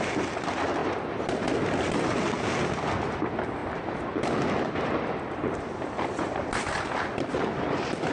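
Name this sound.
fireworks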